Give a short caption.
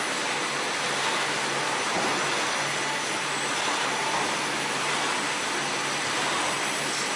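Bottom-seal plastic bag-making machines running in a workshop: a steady, even mechanical noise with a few faint steady tones, no separate strokes standing out.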